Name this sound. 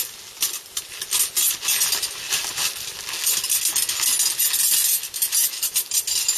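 hand tools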